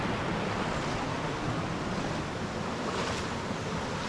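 River water flowing with a steady rushing noise.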